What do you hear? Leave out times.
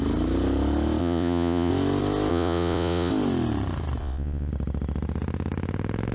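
Royal Enfield 650 parallel-twin engine running through aftermarket AEW slip-on silencers with the dB killers removed: idling steadily.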